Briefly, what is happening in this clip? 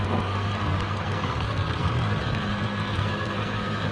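Dynahoe 160 backhoe's engine running steadily as the hydraulics work the boom and bucket.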